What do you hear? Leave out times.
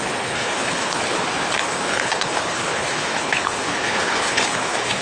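Cellophane wrapper of a vintage baseball card cello pack crinkling faintly under gloved fingers.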